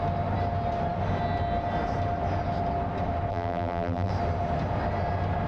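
Inside a LiAZ-5292 bus cruising at highway speed: a steady drone of engine and tyres on the road, with a constant high whine over it.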